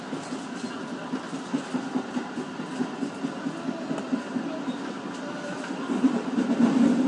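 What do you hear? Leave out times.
Cab-area interior sound of a JR Sanin Line electric train running along the track, a steady rumble of wheels and running gear.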